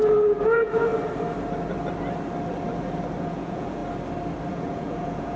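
Steam locomotive whistle: a blast of about half a second, then a second, shorter blast, over a steady hum.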